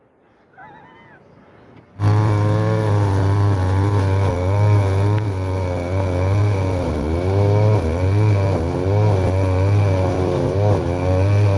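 Small engine running with its speed rising and falling unevenly, cutting in abruptly about one and a half seconds in after a quiet start.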